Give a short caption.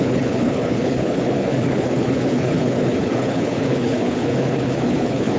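Industrial plant machinery running with a steady, even drone and low hum that does not change.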